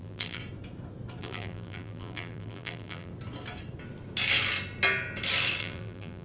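Ratchet wrench clicking faintly as it tightens the muffler flange bolts on a small generator engine: scattered single clicks at first, then three short bursts of ratcheting in the last two and a half seconds.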